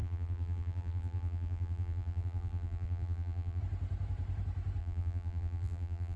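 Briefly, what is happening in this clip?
Side-by-side UTV engine running at idle.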